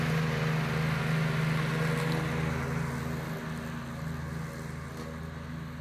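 Greenfield ride-on lawn mower's engine running steadily while mowing, growing fainter from about halfway through as the mower drives away.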